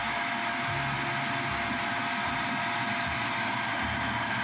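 Electric food processor running steadily with a constant motor whine, puréeing a thick mix of Greek yogurt, avocado and lime into a cream.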